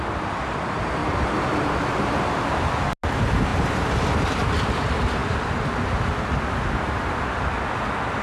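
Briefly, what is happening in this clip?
Steady freeway traffic: a continuous wash of tyre and engine noise from passing cars and trucks, with some wind on the microphone.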